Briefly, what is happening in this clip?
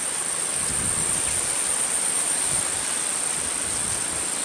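Insects in the swamp grass buzzing with one steady, high-pitched, unbroken trill.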